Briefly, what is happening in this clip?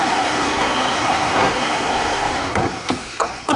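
A steady low hiss with a faint hum.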